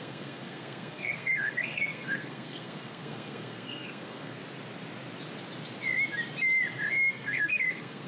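Forest ambience: a steady background hiss, with a songbird singing two short phrases of quick, warbled whistled notes, the first about a second in and the second about five and a half seconds in.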